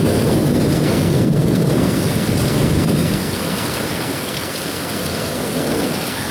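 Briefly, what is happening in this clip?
Thunder rumbling.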